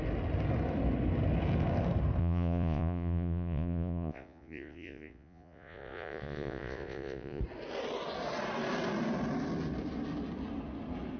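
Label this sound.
explosion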